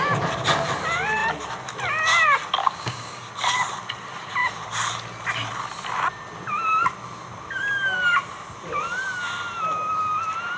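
Boxer dog whining and whimpering in labour as she gives birth standing up: a run of short, high, rising-and-falling whimpers, then a longer whine that slowly falls in pitch near the end.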